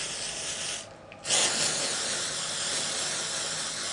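Aerosol spray can of Nails Inc spray-on nail polish spraying in two bursts. A hiss stops about a second in, then a louder hiss starts sharply half a second later and keeps going.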